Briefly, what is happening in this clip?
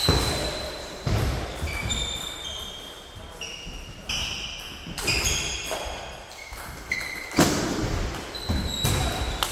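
Table tennis rallies: the plastic ball clicks sharply off the bats and table in quick irregular strings, with short high squeaks of shoes on the court floor between them.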